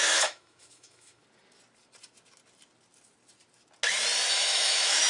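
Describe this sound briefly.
Cordless drill running steadily, spinning a barrel trimmer's shaft while 150-grit sandpaper is held against it to clean the crud off the shaft.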